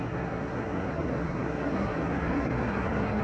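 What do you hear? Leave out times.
Freightliner Classic semi truck's diesel engine idling with a steady low rumble. The sound jumps abruptly in level several times.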